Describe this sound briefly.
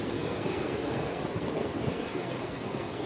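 Steady rushing drone of a cruise ship's funnel and deck machinery, with a faint high whine held on a single note.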